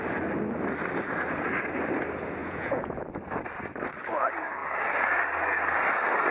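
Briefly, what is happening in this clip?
Skis scraping over packed, bumpy snow through a series of turns, the noise swelling and easing with each turn, with wind buffeting the helmet-mounted camera's microphone.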